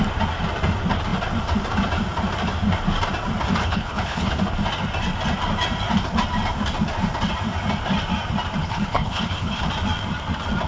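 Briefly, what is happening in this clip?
Steam-hauled freight train running on the line, a steady, quick, even beat over a low rumble.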